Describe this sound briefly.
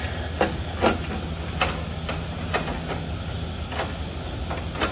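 Scattered light clicks and taps of small metal parts being handled as a surge protector's threaded nipple and lock nut are fitted through a knockout in a breaker panel, over a steady low hum.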